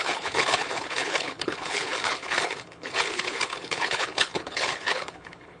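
Inflated latex 260 balloons squeaking and rubbing against each other as they are twisted and locked into pinch twists, a close, crackly run of squeaks that dies down about five seconds in.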